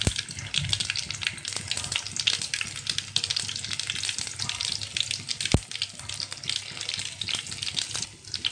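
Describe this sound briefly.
Mustard seeds and chopped shallots sizzling and crackling in hot oil in a steel kadai, with many fine pops and two sharper clicks. This is the tempering stage, with the mustard seeds popping.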